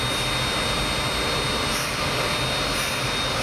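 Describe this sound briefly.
Thermwood M-90 five-axis CNC router's spindle running at speed with a small end mill cutting MDF: a steady, loud rushing noise with a constant high-pitched whine.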